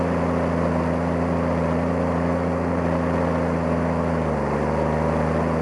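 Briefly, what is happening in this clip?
New Holland T7030 tractor's six-cylinder turbo diesel running steadily under ploughing load, heard close to its exhaust stack.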